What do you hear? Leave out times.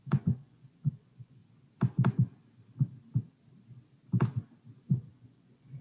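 Irregular soft clicks and low thuds, sometimes in pairs, from working a computer's mouse or trackpad and bumping the desk while trying to get a video shared.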